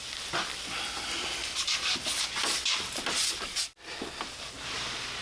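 Cloth rubbing over the painted hood in short scrubbing strokes to wipe off leftover decal adhesive. The strokes are loudest about two seconds in, and the sound cuts out briefly near the end.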